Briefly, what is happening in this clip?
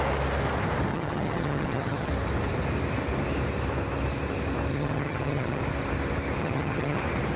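Small speedboat under way: its engine running steadily, with rushing water along the hull and wind buffeting the microphone.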